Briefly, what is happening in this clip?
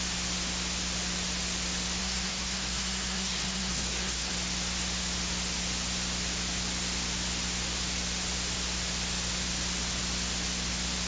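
Steady hiss with a constant low hum and no other sound: the blank audio track of a video recording made with no sound.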